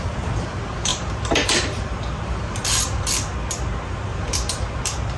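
A few light metallic clinks and taps from hand tools and small metal parts being handled, with a louder pair of knocks about one and a half seconds in.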